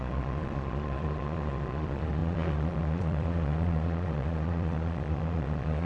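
City bus engine running while the bus drives, heard from inside the passenger cabin. About two seconds in, the engine note gets stronger and a little louder.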